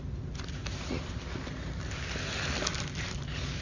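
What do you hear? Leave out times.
Rustling and crinkling of a rolled diamond-painting canvas being unrolled by hand, with scattered light clicks.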